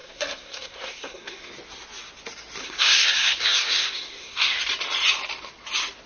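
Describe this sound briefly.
Pages of a large hardcover book being turned by hand: faint paper rubs and finger taps.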